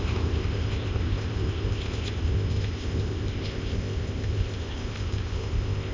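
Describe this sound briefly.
Steady low rumble of a Sea Ray Sundancer's Mercruiser 7.4 L inboard running at slow cruising speed, with water washing along the hull.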